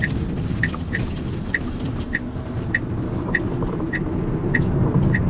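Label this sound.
turn signal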